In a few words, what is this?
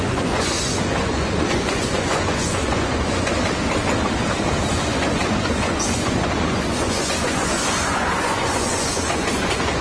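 freight train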